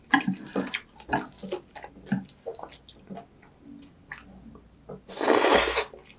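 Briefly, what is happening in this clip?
Close-miked mukbang eating of black-bean-sauce (jajang) ramen noodles: about four loud slurps, with wet chewing and mouth smacks in between, and small clicks of chopsticks and a wooden spoon against the dish.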